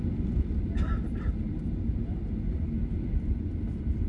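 Steady low rumble of a Boeing 737-800 airliner, its CFM56-7B turbofan engines running.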